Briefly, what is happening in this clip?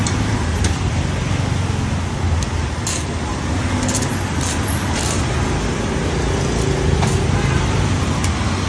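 Steady low rumble of street traffic, with scattered light clicks and rattles while a metal roller shutter rolls up.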